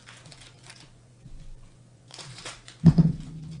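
Plastic wrapper of a baseball card pack crinkling as it is handled and torn open, with one sharp knock about three seconds in.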